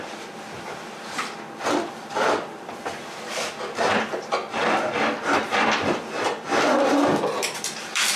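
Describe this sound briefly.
Granite windowsill plate scraping as it is slid out of the window opening.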